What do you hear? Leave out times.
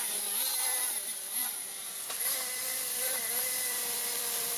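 O.S. two-stroke glow-fuel (nitro) engine of an HPI Nitro King RC monster truck running hard.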